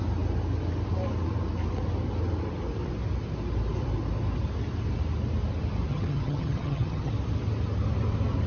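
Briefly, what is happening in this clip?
City street traffic: a steady low engine rumble.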